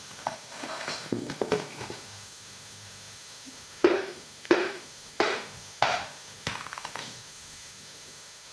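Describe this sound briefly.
A fired clay pot crucible being knocked apart with a hammer on a concrete floor to get at the lead button holding gold and silver.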